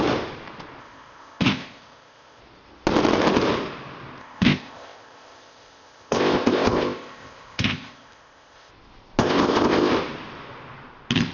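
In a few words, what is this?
fireworks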